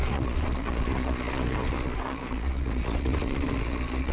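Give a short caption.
Mountain bike riding a dirt trail, heard from a GoPro mounted on the rider or bike: wind buffeting the microphone over tyre and rattle noise from the trail. A steady hum runs under it, with a few brief dips.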